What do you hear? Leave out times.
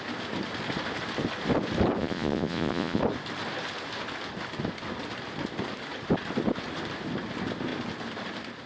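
Heavy rain falling steadily during a thunderstorm, with rumbles of thunder.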